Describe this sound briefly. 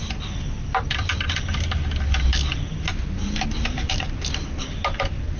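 Small hand ratchet clicking in short irregular runs, with light metal clinks of the socket and extension, as the timing-belt cover bolts of a Subaru EJ25 engine are run in by hand.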